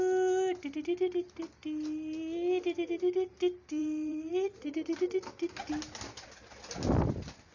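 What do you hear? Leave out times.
Fantail pigeon cooing.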